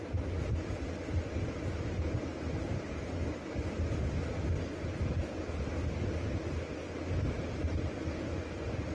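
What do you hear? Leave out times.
Steady low rumbling background noise with a fluctuating bass, without clear events.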